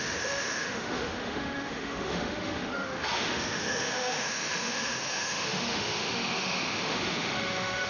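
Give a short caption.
Six-line plastic bag making machine running.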